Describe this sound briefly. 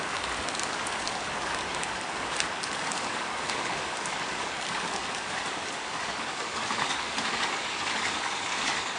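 Heavy rain falling steadily, with scattered sharp drop ticks, while a freight train's cars roll past on the rails.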